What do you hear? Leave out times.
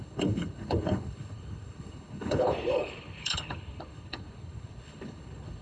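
Hand work on a Nissan Sentra's front strut and suspension.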